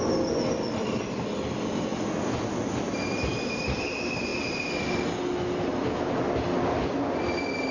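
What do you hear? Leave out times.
JR East 189-series electric multiple unit rolling slowly past the platform as it pulls into the station, running on steadily.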